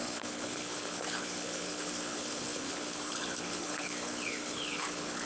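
Cotton candy machine running with a steady low hum. A sharp click comes about half a second in, with a couple of lighter taps and a few short falling chirps near the end.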